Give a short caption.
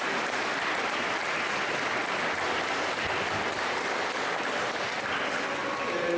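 Audience applauding steadily: a dense, even clapping from a large crowd.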